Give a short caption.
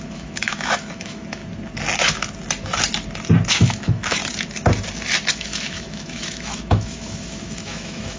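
Crunching and crackling of the shattered glass on an iPad Pro screen as the tablet is tilted and handled, with several sharp knocks as it is set down on the work mat.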